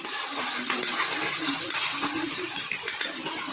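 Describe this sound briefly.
Garlic and onion sizzling in hot oil in a stainless steel wok, with a spatula scraping and clicking against the pan as it stirs.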